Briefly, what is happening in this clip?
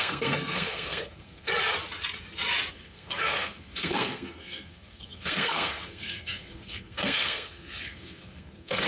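Metal hand shovels scraping across a concrete floor and tossing a heap of mixed granular fertilizer (urea, complex and DAP), the granules hissing and rattling as they land.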